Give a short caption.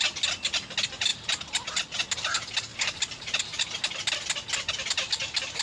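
Little egret nestlings giving a continuous rapid ticking, rattling chatter.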